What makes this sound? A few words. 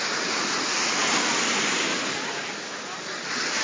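ocean waves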